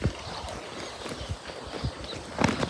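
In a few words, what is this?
horse hooves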